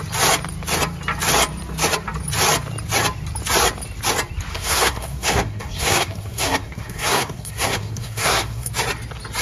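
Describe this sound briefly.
Hand-cranked chaff cutter chopping green fodder.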